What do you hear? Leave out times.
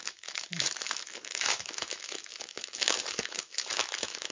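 Clear plastic zip-lock bags of diamond-painting drills crinkling as they are handled.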